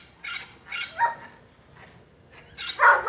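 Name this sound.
dog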